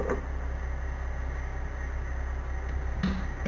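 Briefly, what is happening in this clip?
Hand work on a trailer's oil bath hub cap.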